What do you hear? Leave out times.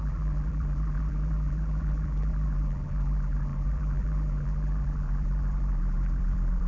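Car driving along a road: steady low engine hum and tyre noise picked up by a camera mounted outside the car.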